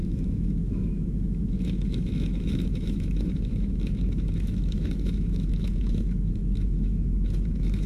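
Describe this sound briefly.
A steady low rumble, with scattered light clicks and rattles of small objects being handled among clutter.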